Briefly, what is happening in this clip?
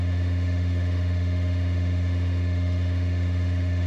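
Egg incubator running: a steady low electrical hum with many overtones, unchanging throughout.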